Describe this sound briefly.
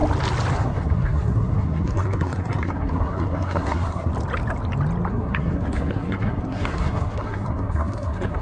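Paddle strokes in river water from a stand-up paddleboard: continuous splashing and trickling, with many small drips and splashes off the blade.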